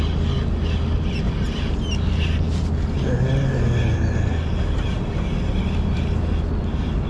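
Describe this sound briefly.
Geese honking.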